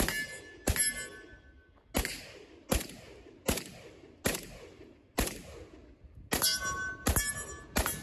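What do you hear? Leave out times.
Romanian WASR 10/63 AK rifle firing 7.62×39 in semi-automatic.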